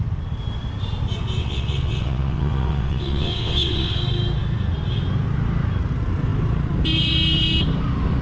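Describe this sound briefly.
Vehicle horns honking again and again in slow, dense road traffic, several short beeps and a few longer blasts, over the steady low rumble of a scooter and the surrounding traffic.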